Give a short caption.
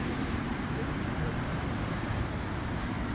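Wind buffeting the microphone: a steady rushing noise with an uneven low rumble.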